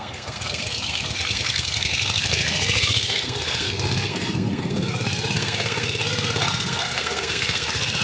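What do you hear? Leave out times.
Engines of two concrete mixers running steadily.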